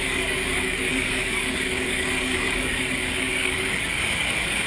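A Maid of the Mist tour boat under way: its engines run with a steady hum over the rush of water churned up in its wake. The hum drops away about four seconds in, leaving the water noise.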